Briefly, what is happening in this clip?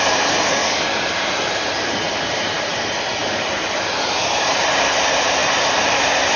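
Handheld hair dryer blowing on wet hair.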